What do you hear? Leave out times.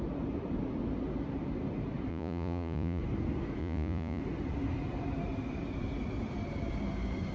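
CAF-built metro train running into the station and slowing to a stop, its wheels rumbling on the rails.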